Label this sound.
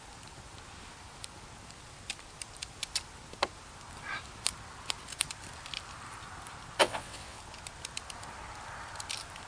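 knocking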